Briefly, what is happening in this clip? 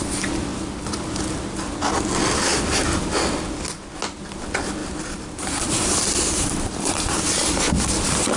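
A cardboard shipping box being handled and torn open, with many irregular scrapes, rustles and clicks.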